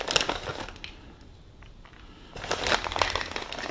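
Plastic bag of pre-shredded cheese crinkling as a hand digs into it for pinches of cheese. Two bouts of crinkling with a quieter stretch of about a second and a half between them.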